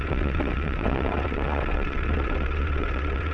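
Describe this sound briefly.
Land Rover Defender 90 engine running as the vehicle drives along, picked up by a camera mounted outside on the wing, with a few brief knocks.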